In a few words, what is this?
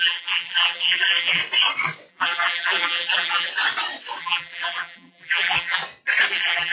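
anvil work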